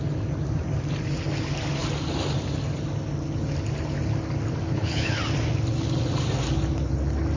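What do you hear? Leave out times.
A steady low engine drone with a haze of wind noise on the microphone.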